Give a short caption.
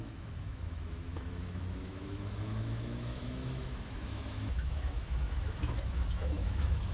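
Water rushing from a water crane's hose into a steam locomotive's tank.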